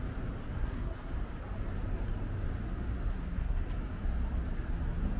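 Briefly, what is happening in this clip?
Steady low rumble of urban background noise, with no distinct events standing out.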